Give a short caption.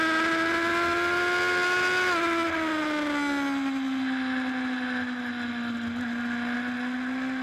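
Racing motorcycle engine heard onboard, held at high revs.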